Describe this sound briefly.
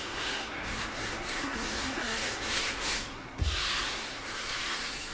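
Palms rubbing and brushing across the faces of wooden boards, a dry hiss that swells with each stroke.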